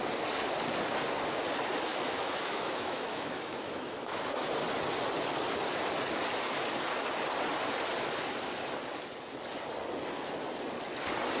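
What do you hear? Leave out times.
Small Atlantic waves breaking and washing up a sandy beach.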